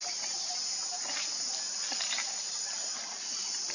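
Steady, high-pitched chorus of insects. Just after it cuts in from a brief silence, a few faint rustles follow.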